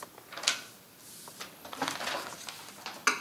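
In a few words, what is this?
paper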